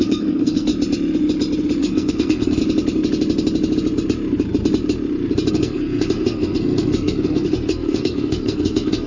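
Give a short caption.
Maico 700's big single-cylinder two-stroke engine running at low speed on a dirt bike.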